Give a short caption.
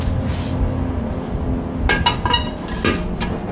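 Aluminium bellhousing clinking and knocking against the transmission's front case and alignment studs as it is slid into place.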